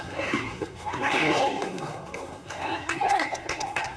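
Spectators' voices shouting and calling out, loudest about a second in, with several sharp smacks in the second half.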